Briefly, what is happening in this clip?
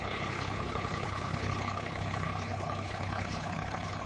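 Swaraj 744 XT tractor's three-cylinder diesel engine running steadily under load as it drives a rotary tiller through the soil.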